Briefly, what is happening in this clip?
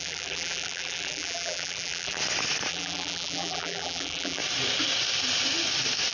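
Goat satay skewers sizzling steadily on a round perforated grill plate.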